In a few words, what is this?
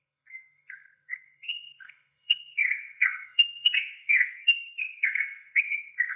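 bulbul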